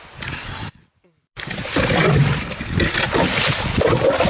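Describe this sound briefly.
Hand-cranked ice auger boring through lake ice, its blades grinding and scraping in uneven surges as the brace is turned.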